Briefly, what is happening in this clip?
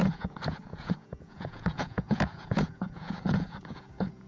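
Footsteps of a hiker walking a trail, close to the microphone.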